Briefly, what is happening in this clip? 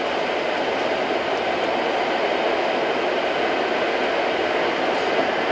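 Steady road and tyre noise with engine hum, heard inside a moving car's cabin at cruising speed, even and unbroken throughout.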